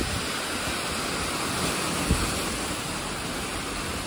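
Fast river rapids rushing steadily, the river running high with lots of water. Wind buffets the microphone with low thumps, at the start and again a little over two seconds in.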